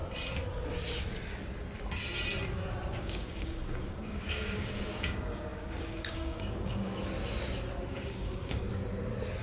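A bare hand mixing and scooping puffed rice on a steel plate: irregular crackly rustling with a few sharp clicks, over a steady low hum.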